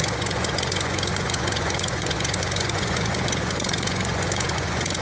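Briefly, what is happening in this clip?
1928 Command-Aire biplane's engine idling steadily, its propeller turning.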